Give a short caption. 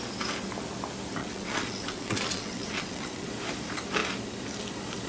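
Close-up chewing of crunchy Cinnamon Toast Crunch cereal in milk: irregular crunches and small clicks, over a low steady hum.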